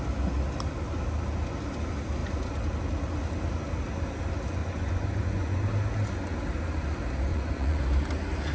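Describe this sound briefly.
A Jeep running at low speed on an off-road trail.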